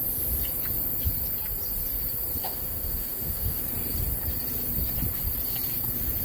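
Crickets and other insects droning steadily, over a low, uneven rumble, with a few faint clicks.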